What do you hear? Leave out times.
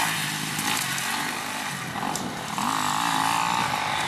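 Enduro dirt bikes revving hard off-road. The engine pitch repeatedly climbs and drops with throttle and gear changes as they accelerate up a dirt trail.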